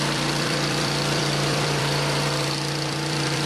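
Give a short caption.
Engine of a Hud-Son Oscar 36 portable bandsaw sawmill running steadily at constant speed, a loud even hum.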